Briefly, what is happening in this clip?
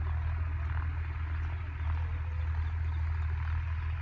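Steady outdoor ambience.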